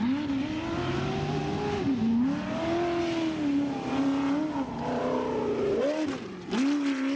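Tube-frame off-road race buggy's engine revving hard, its pitch rising and falling over and over as the throttle is worked, with a brief dip about six seconds in before it revs up again.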